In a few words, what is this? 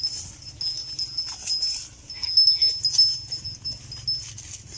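goat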